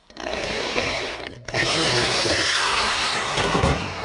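Power drill boring through the thick plastic wall of a cooler, running in two bursts with the second louder, then its motor whine falling away as it spins down near the end.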